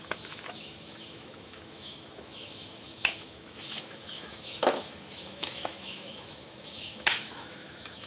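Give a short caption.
Irregular clicks and taps from handling a plastic bicycle fender as it is fitted to the frame, with a few sharper snaps standing out.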